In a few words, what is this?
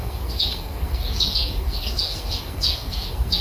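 bird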